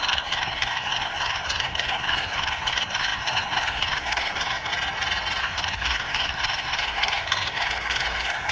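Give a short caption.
Model railroad locomotives running on the layout track: a steady mechanical whine with wheel and rail rattle.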